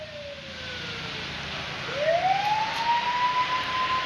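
A siren wailing: one tone slides down, then about halfway through rises slowly and holds high, growing louder.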